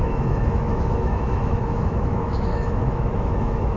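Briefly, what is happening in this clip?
Transperth B-series electric train running at speed, heard from aboard: a steady rumble of wheels on rails under a constant electric hum.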